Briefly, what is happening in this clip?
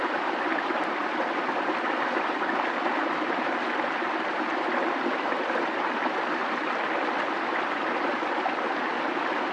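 Steady rush of running water.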